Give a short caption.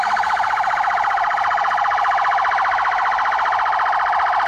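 Several police car sirens sounding together in a steady, loud, rapidly warbling wail.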